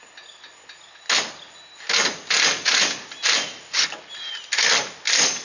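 Cordless power driver driving screws in short bursts, about eight of them starting about a second in, fastening a door into its frame.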